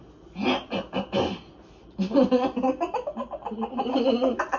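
A woman laughing hard: a few short bursts, then a long run of rapid, pulsing laughter from a little before halfway through.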